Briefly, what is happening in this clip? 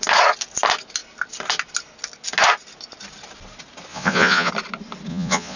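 Fine-toothed flush-cut saw cutting off protruding oak splines at a wooden box's mitred corners, wood rasping under the teeth.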